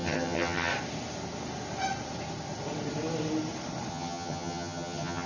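Steady hum and hiss of workshop machinery, with a few short hissing bursts in the first second and faint voices in the background.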